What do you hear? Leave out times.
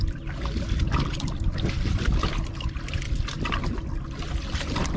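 Wind buffeting the microphone and water lapping and splashing against a bass boat's hull, over a steady low hum.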